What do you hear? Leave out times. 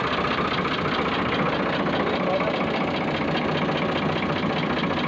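Ford 4610 tractor's three-cylinder diesel engine running steadily, close up.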